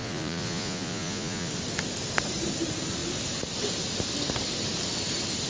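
Steady background hiss of outdoor ambience, with a couple of faint clicks about two seconds in.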